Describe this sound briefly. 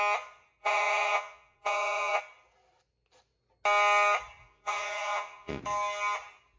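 Gentex fire alarm horns sounding the temporal-three evacuation pattern.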